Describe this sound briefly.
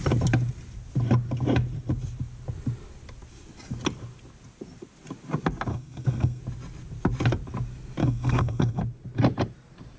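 Irregular metal clicks, clinks and small knocks of chaincase parts (sprocket gear, chain and spacer) being handled and fitted by hand, over a low hum that comes and goes.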